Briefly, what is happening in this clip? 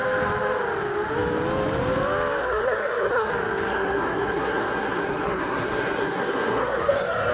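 Brushless motors and propellers of a 250-size FPV racing quadcopter, recorded on board in flight, whining with several close pitches that rise and fall together with the throttle and drop sharply for a moment a few times as it is chopped.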